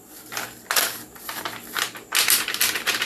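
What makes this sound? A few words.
paper packet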